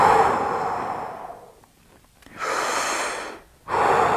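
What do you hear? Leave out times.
A man breathing deeply and audibly while he holds a strenuous stretch. There are about four slow breath cycles, each a breath in followed closely by a breath out, with short pauses between them.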